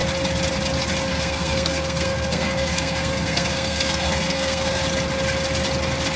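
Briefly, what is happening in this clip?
Tractor-mounted GIAMPI STAR 1800 plus nut harvester running steadily as its hydraulic inter-row arm spins the sweeping finger wheel: tractor engine and machine drive running evenly, with a steady high whine.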